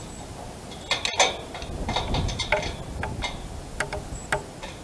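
Irregular small clicks and taps from hand work at a winch and its cable on a steel lattice tower leg. The sharpest click comes about a second in.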